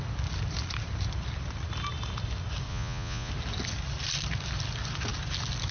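Dry leaves crackling and rustling in a few short bursts, the loudest about two-thirds of the way through, over a steady low rumble.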